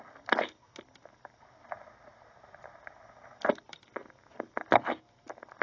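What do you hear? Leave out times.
Plastic toy microphone being handled close to the recording mic.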